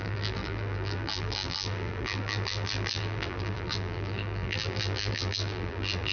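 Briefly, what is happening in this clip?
Snap-off utility knife blade scraping and shaving the sawn edge of a hard plastic airsoft magazine to smooth it: short scratchy strokes in quick clusters with pauses between them.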